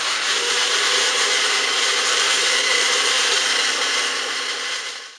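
Small blender running steadily at full speed, grinding dried vegetable bouillon crumbles into powder, then cutting off about four and a half seconds in.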